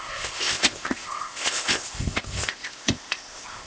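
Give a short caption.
Hand hoes chopping and scraping into dry, stony earth.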